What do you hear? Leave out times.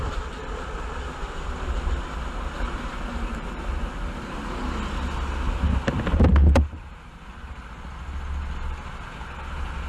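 Rental go-kart's four-stroke engine running at low speed on the slow-down after the race, with wind noise on the onboard microphone.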